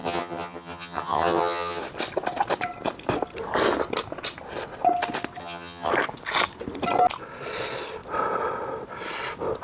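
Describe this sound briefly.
Close-miked mukbang eating sounds: a person biting, sucking and chewing braised grass carp, with dense irregular wet smacks and lip clicks and a few heavier slurps. A faint, intermittent high tone sits underneath.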